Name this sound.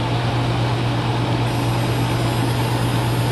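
machine hum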